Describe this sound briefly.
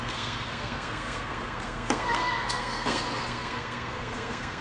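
Tennis play on an indoor hard court: a few sharp racket strikes on the ball, spaced irregularly, with short squeaks of tennis shoes sliding on the court, over a steady low hum.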